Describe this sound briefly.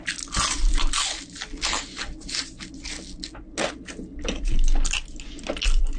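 Close-miked crunching and chewing of yangnyeom fried chicken, a crisp fried coating in sweet-spicy sauce, with irregular crunchy bites and steady chewing.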